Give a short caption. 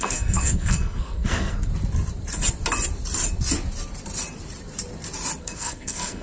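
Wire brush scrubbing dirt and rust off the pad seats of a Renault Mégane I front brake caliper bracket.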